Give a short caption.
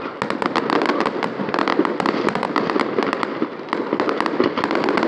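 Fireworks display.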